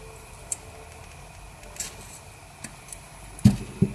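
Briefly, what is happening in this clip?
Small clicks and taps of cardboard toilet-roll pieces being handled and sewn with a needle and thread.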